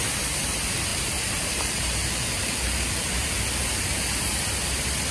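Steady hiss of many pop-up spray sprinkler heads watering a lawn, over a low steady rumble.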